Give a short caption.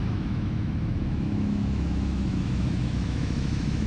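Steady low rumble of motor-vehicle noise.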